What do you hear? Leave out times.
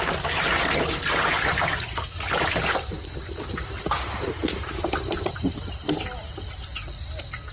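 Water running from a hose into a plastic barrel, with repeated splashing and pouring as it is scooped out with a plastic dipper.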